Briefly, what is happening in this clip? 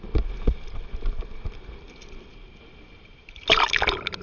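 Muffled water sound from a camera in a waterproof housing while spearfishing underwater: gurgling and sloshing.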